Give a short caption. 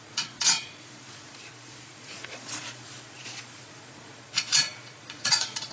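Sharp metallic clinks and clicks from the aluminium stand of a Philips BDM4065UC monitor and its mounting bracket being handled and fitted together. The clinks come in scattered groups.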